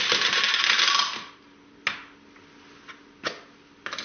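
Spice mix being shaken in a small metal tin: a dense metallic rattle for about a second and a half, then three or four sharp clicks.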